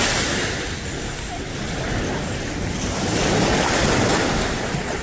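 Small waves washing onto a sandy beach, mixed with wind on the microphone. The wash swells just after the start and again around three and a half seconds in.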